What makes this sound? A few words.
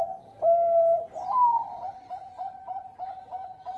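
zebra dove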